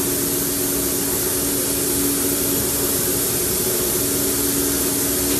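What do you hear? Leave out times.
Steady hiss of rushing air with a faint, even hum beneath it, growing slightly louder.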